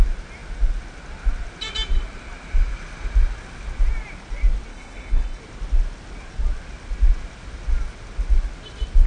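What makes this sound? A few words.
footsteps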